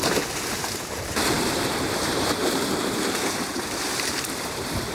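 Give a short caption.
Wind gusting across the microphone: a loud, uneven rush that swells and eases, with a couple of brief clicks along the way.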